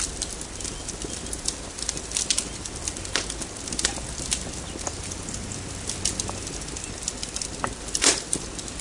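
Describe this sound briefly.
Kitchen knife cutting tomatoes on a wooden cutting board: scattered light clicks and taps.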